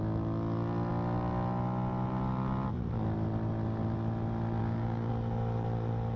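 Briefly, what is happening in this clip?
Yamaha Y15ZR's 150 cc single-cylinder engine, fitted with a 62 mm big-bore block and an aftermarket R9 exhaust, pulling hard under way.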